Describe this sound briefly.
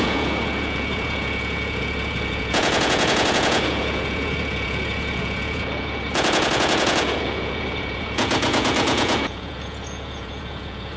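Turret-mounted machine gun on a Humvee firing short bursts of automatic fire.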